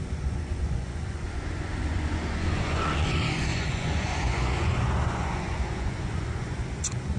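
A passing vehicle's noise swells and fades over a steady low rumble, loudest about three to four seconds in. A single sharp click comes near the end.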